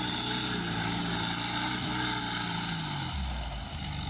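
Off-road cage buggy's engine running hard at high revs as it climbs a muddy slope, the pitch wavering up and down and dipping slightly near the end.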